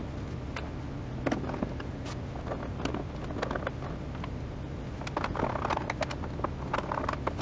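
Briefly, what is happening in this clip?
Small screws and a plastic TV back cover being handled and screwed down with a hand screwdriver.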